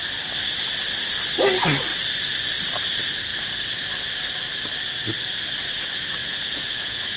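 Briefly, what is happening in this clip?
Steady high-pitched drone of insects.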